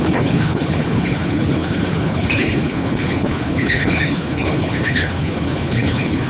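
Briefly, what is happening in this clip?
Cabin of a moving public-transport vehicle.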